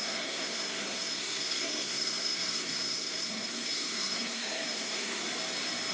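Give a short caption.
Shark Navigator Swivel upright vacuum cleaner running steadily as it is pushed over carpet, a constant motor noise with a steady high whine.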